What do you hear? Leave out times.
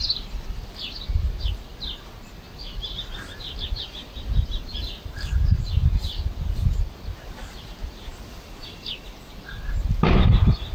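Small birds chirping, with many short high calls and a few quick trills, over gusty wind buffeting the microphone.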